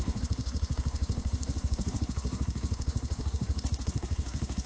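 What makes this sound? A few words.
ATV engine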